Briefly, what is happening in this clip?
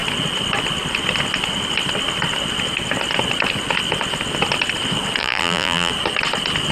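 Wood fire of burning logs crackling.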